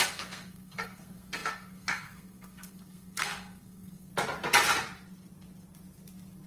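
Kitchen things being handled: about six short knocks and scrapes, the longest and loudest about four seconds in, over a steady low hum.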